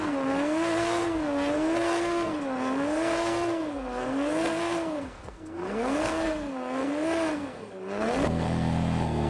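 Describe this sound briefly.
Car engine held high in the revs during a burnout.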